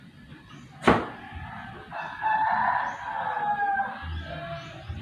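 A sharp knock, then a rooster crowing once in a long call of about two seconds that falls slightly at the end; another sharp knock comes near the end.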